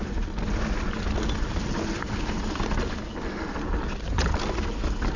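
Mountain bike descending a rough trail: wind rumbling on the camera microphone over the steady rush of knobbly tyres on dirt, with the hardtail's frame and chain rattling. A few sharp knocks from the bike hitting bumps sound about four to five seconds in.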